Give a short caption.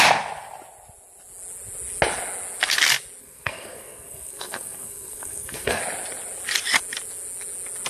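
Shotgun shots fired at doves.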